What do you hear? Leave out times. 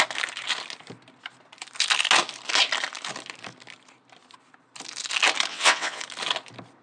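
Trading card pack wrappers being torn open and crinkled one after another.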